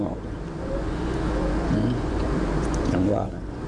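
A steady, low mechanical drone, a motor running evenly with a constant hum.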